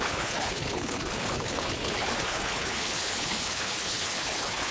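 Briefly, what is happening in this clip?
Loud, steady wind buffeting and rumble on the microphone of a camera carried at speed along a mountain-bike trail.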